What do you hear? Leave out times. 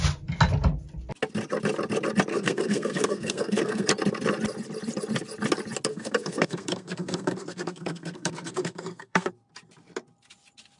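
Hand plane shaving a wooden shovel handle.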